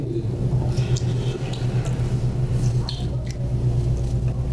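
Steady low rumble, with faint scattered clicks of chopsticks and the small noises of people eating.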